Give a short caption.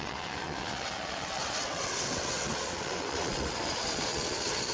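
QantasLink Airbus A220's Pratt & Whitney geared turbofan engines passing close overhead on final approach.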